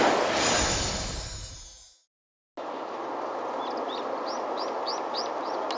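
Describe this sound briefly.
Birds chirping in short repeated runs over a steady outdoor hush.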